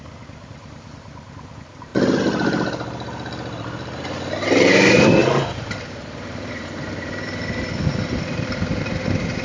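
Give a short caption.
Yamaha Vmax motorcycle's V4 engine pulling away under throttle.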